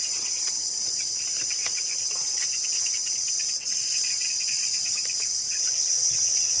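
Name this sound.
insects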